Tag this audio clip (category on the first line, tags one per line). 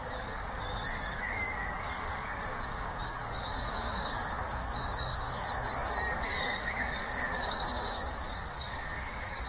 Soundscapes > Nature
raspberry-pi
meadow
alice-holt-forest
phenological-recording
field-recording
nature
soundscape
natural-soundscape